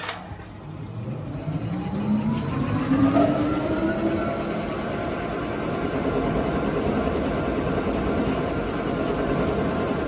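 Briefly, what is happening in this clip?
ALCK6163X1500 CNC lathe starting its spindle.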